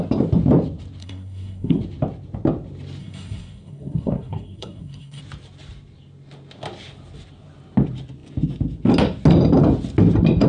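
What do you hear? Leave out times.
A steel pipe wrench clunking and scraping on a seized through-hull fitting and its plywood backer board as the wrench is set on and turned to break the fitting loose. It is an irregular series of knocks.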